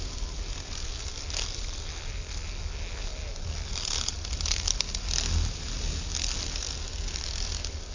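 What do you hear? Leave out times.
Cicada killer wasps buzzing in flight.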